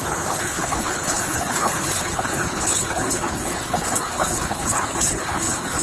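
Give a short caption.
Kitchen-shelf production machine running steadily: a continuous mechanical noise with a faint steady tone underneath.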